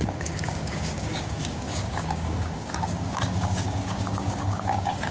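A Belgian Malinois and a yellow Labrador play-fighting on grass over a stick: paws scuffle and thud on the turf, with many scattered short clicks and knocks.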